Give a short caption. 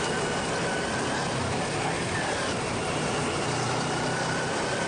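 Kawasaki Ninja 250's parallel-twin engine running as the motorcycle is ridden, its pitch rising and falling a little with the throttle, over a steady rush of wind noise.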